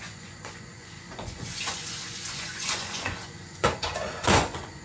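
Kitchen noises off camera: a brief watery hiss, then a few sharp knocks, the loudest a single hard knock about four seconds in, like a cupboard door or a pan being set down.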